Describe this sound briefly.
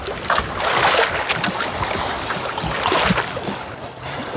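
Sea water washing and slapping against the hull of a small fishing boat in irregular swells.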